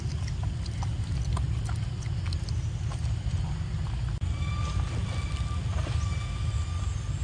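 A steady low rumble throughout, with small wet clicks and smacks of a macaque sucking milk through a drink-carton straw in the first half. Near the end a steady pitched tone with overtones sounds for about two and a half seconds.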